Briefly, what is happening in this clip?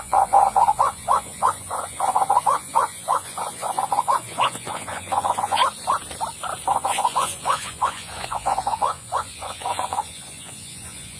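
White-breasted waterhen (ruak-ruak) calling.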